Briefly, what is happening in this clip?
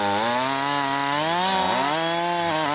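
Two-stroke chainsaw at high revs cutting through a fallen, partly rotted log.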